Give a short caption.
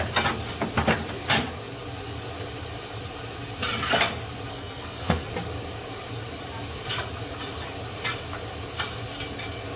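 Steam hissing steadily from the 2 ft gauge Bagnall tank locomotive Sea Lion as it stands in steam, with irregular sharp crackles and pops through the hiss.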